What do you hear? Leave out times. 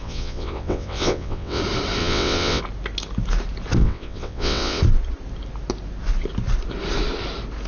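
Close-miked chewing, biting and crunching of chicken and vegetable spring rolls.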